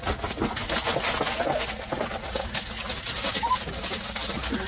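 Plastic-packaged scrapbook embellishments being handled and laid into clear plastic storage bins: packaging crinkling with light, irregular taps and clicks.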